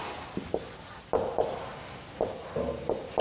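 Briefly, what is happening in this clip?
Marker pen writing on a large white board: quick, irregular taps and short scrapes as letters are drawn.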